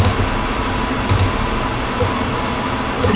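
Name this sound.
computer mouse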